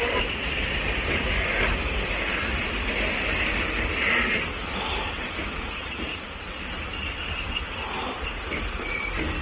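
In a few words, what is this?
freight train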